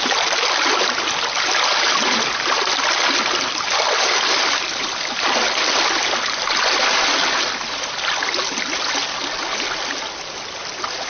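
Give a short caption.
A person wading through a shallow, fast river in waders.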